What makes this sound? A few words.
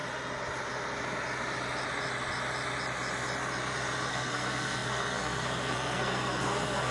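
tractor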